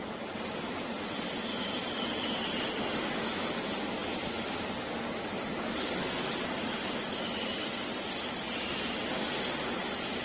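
Steady gas hiss of a long-nozzle butane lighter's flame held against a soundproof blanket sample.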